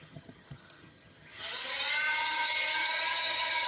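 Small quadcopter's electric motors and propellers spinning up. After a few light clicks, the whine rises in pitch for about half a second and then holds steady and loud as the drone lifts off.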